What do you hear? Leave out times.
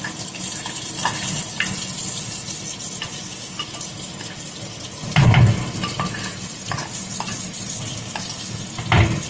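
Water running steadily from a kitchen faucet into a stainless steel sink while rice is rinsed in a bowl under it. A few sharp knocks break through.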